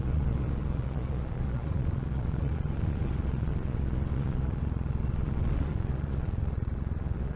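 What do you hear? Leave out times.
Royal Enfield Classic 350's single-cylinder engine running under way, with strong wind buffeting the microphone.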